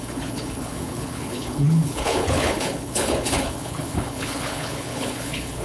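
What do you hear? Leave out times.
Eating noises at a dinner table.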